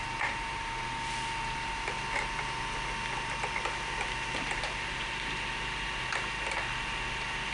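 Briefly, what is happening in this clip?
Handling noise from fitting a toddler tricycle's handlebar stem into its frame.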